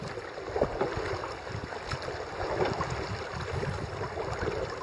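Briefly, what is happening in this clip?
River water rushing and splashing around a kayak's hull as it runs down a fast stretch of river.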